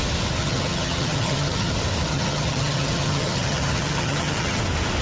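Dam outflow water, released through two opened gates, rushing down a rocky cascade in a steady, heavy rush of noise.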